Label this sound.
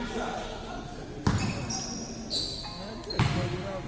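basketball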